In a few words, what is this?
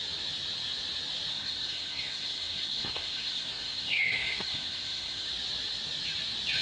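animal calls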